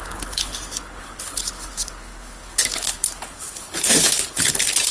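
Plastic model-kit part trees (sprues) being handled and moved on a tabletop: a few sharp clicks, then a busier run of plastic clattering and rustling over the last second or so.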